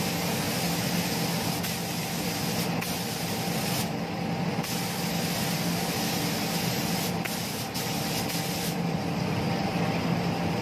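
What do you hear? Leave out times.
Gravity-feed paint spray gun hissing as it sprays clear coat in passes, the hiss easing off briefly a few times between passes. A steady low machine hum runs underneath.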